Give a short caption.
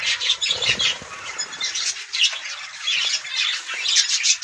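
Budgerigars chattering and squawking, many short high calls overlapping without a break.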